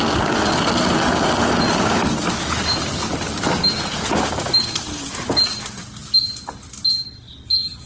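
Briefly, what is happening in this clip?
Segway Ninebot Gokart Pro electric kart driving.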